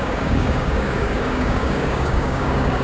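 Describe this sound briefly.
Travel lift (mobile boat hoist) engine running steadily as it drives with a yacht slung beneath, a continuous low hum.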